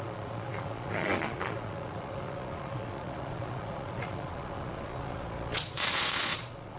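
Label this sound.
welder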